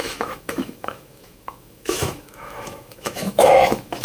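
A man's short throat-clearing cough, a brief rasping burst about three and a half seconds in, followed by a sharp click. Before it there are only faint small sounds.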